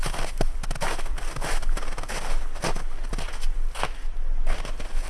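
Footsteps walking on snow: an irregular run of steps, about two to three a second. Wind rumbles on the microphone underneath.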